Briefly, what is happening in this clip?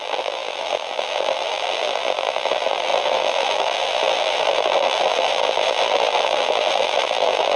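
Model trains running on the layout's track.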